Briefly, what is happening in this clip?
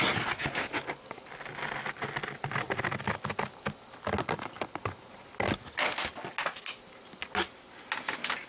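Cardboard Funko Pop box panels being handled and pulled apart right at the microphone.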